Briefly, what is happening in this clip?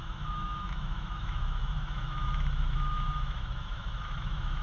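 Semi-trailer truck reversing.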